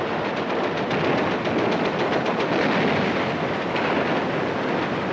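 Rapid machine-gun fire over a continuous noisy battle din, with louder surges about four seconds in and again near the end.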